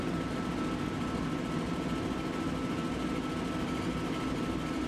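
Steady, loud rushing of a laser cutter's exhaust blower and air-assist pump running, with a faint steady whine and low hum.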